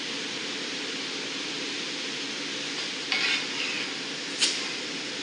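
Steady roar of a glassblowing studio's furnace and glory hole, with a brief scraping rasp about three seconds in and a sharp click about a second later.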